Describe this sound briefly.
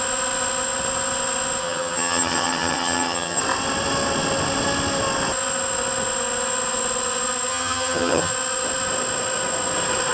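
Eachine Assassin 180 quadcopter in flight: its four 1806-2300KV brushless motors and 4-inch propellers whine steadily, the pitch wavering as throttle changes. A constant thin high-pitched whine sits above the motor sound.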